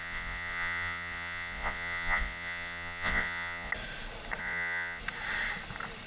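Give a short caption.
Mountain bike and its camera mount rattling over a bumpy dirt singletrack: a faint hiss broken by irregular sharp clicks and knocks, about six of them.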